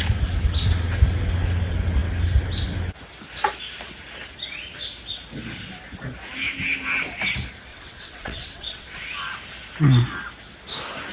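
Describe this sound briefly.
Birds chirping and calling, many short calls.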